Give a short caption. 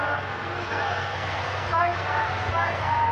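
A voice speaking through a small portable loudspeaker, distant and indistinct, over a steady low rumble of traffic.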